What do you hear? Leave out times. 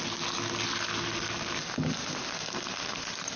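Squares of hard tofu sizzling and crackling as they pan-fry in a non-stick frying pan, with occasional scrapes and taps of a silicone spatula turning them.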